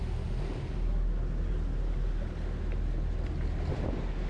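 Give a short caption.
Twin MAN V8 marine diesels driving Marine Jet Power waterjets, running steadily at speed, mixed with the rush of the wake water and wind on the microphone.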